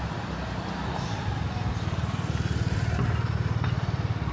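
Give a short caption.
Motor vehicle engine running and passing close by.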